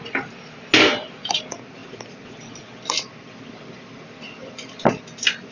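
A few sharp knocks and light clinks against the metal spiral coils and panels inside a snack vending machine. The loudest comes about a second in, with others near three seconds and twice near five seconds.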